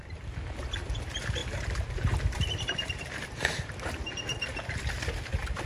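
Water lapping and splashing gently, with a low steady rumble under it. A small bird gives a short chirping trill twice, about two and a half seconds in and again near four and a half seconds.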